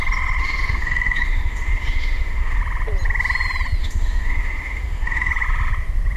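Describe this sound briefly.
A chorus of frogs calling.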